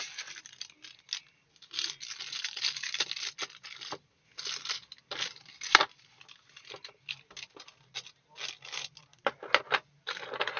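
Thin clear plastic wrapping crinkling and rustling in irregular bursts as small radio accessories are lifted from a moulded box tray and unwrapped, with light clicks and knocks of hard plastic parts. It stops about a second before the end, leaving a faint steady low hum.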